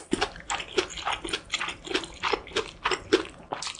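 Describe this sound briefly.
Close-miked eating: noodles from cold soybean-milk noodle soup (kong-guksu) slurped and chewed.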